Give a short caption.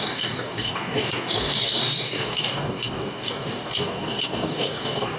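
Large steel shears cutting leather: a run of sharp snips, a short pause.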